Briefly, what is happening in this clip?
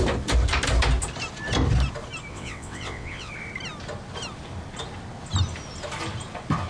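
A loud brief rustle, a few knocks and thuds.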